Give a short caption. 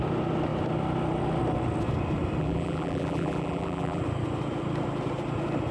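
Motorbike engine running steadily while riding, with road and wind noise.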